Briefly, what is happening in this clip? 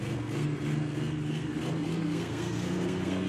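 International Harvester 1066 pulling tractor's turbocharged diesel engine running flat out under load with a steady high pitch.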